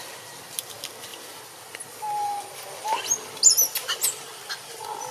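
Young macaque giving a quick string of short, high-pitched squeals about halfway through, with a few faint clicks before them.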